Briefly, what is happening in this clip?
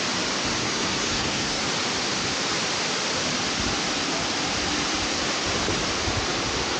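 Waterfall: water pouring and splashing in a steady, unbroken hissing rush.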